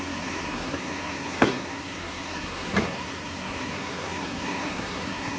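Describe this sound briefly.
Steady machine hum with a thin high tone under it, broken by about five sharp knocks and clacks of parts and sheets being handled.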